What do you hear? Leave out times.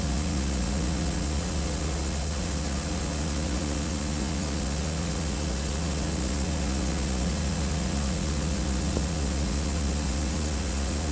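Steady electrical hum with an even hiss over it and nothing else: the noise floor of an old videotape transfer with no game sound on it.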